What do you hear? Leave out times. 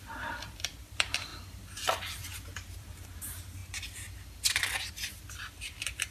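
Pages of a large photo book being handled and turned: a few faint paper rustles and light taps.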